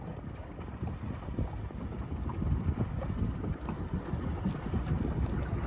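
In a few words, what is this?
wind noise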